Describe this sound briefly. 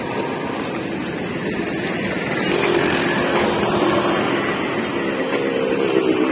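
Steady rushing of water pouring from an open dam sluice gate. Over it.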